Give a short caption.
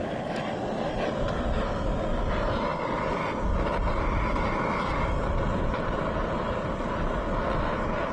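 Handheld butane blowtorch burning with a steady, loud roar as its flame sears the skin of a goat leg, with scattered short clicks.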